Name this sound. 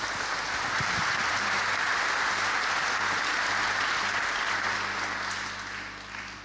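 applause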